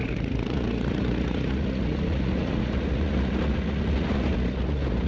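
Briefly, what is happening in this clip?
A vehicle being driven, its engine note drifting gently up and down with the throttle, under a loud, steady rumble of road and wind noise.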